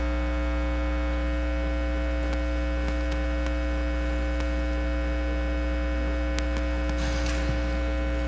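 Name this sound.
mains hum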